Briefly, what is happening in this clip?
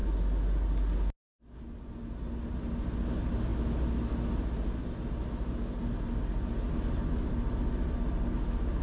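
Car driving at speed: steady engine and tyre road noise.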